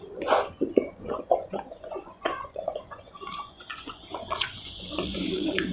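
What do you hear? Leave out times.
Close-up ASMR eating sounds: wet squelching and sticky clicks as rice and paneer masala gravy are mixed and squeezed by hand, along with wet chewing and lip smacks.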